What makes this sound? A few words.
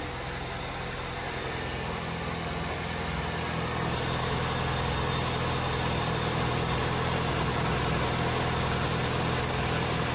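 car engine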